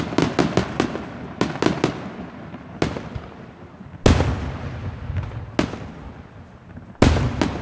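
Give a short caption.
Bruscella Fireworks aerial shells bursting overhead.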